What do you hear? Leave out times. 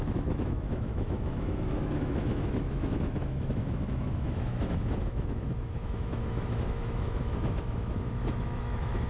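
Stock Ducati sportbike at track speed.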